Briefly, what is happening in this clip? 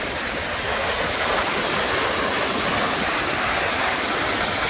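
Atlantic Ocean surf breaking onto the beach.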